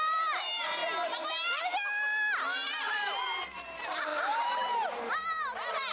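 Young audience shouting and cheering, many high-pitched voices overlapping in drawn-out rising and falling cries, with a short lull a little past halfway.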